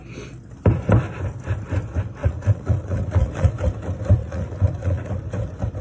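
Wire whisk beating chocolate pudding mix and milk in a glass bowl, the whisk knocking against the glass in a quick steady rhythm of about three to four strokes a second, starting about a second in.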